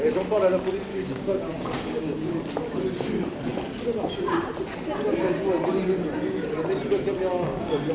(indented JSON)
{
  "title": "Chartres, France - Street ambiance",
  "date": "2018-12-31 16:00:00",
  "description": "Rue Noël Ballay - This artery is one of the main shopping streets of the city. Walkers go quietly, sometimes with rather amused discussions. A tramp and his dog wait in front of an establishment. Everyone knows the guy, this causes him plays nothing and chats a lot. But on the other hand, as soon as he begins to play the guitar, and to... whistle (we will describe the sound like that), we quickly run away !",
  "latitude": "48.45",
  "longitude": "1.49",
  "altitude": "162",
  "timezone": "Europe/Paris"
}